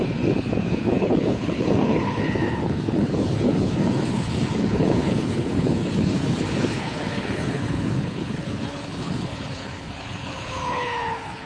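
Several electric RC pylon-racing planes pass at speed, their motors and propellers whining, and the pitch drops as each one goes by. A loud, uneven rushing noise lies underneath and eases toward the end.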